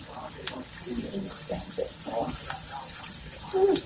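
Wire whisk stirring bubbling sweet chili sauce and butter in a small saucepan, with a few faint clicks of the whisk against the pan. A faint voice murmurs underneath, and a louder "okay" comes at the end.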